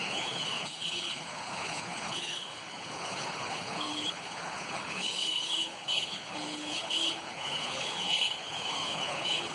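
Slow, dense road traffic of motorcycles, cars and SUVs passing close by, engines running, with several short horn toots in the middle of the stretch.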